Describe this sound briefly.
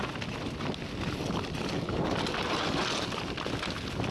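Wind buffeting the camera microphone and mountain-bike tyres rumbling over a dirt trail on a fast descent, with frequent rattles and knocks from the bike over bumps.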